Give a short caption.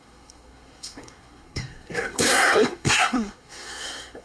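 A person coughing.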